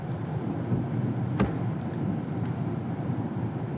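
Steady background hiss of room and microphone noise, with one sharp click about one and a half seconds in.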